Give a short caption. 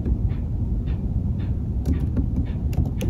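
Typing on a computer keyboard: an irregular run of soft key clicks, with a few louder taps, over a steady low room hum.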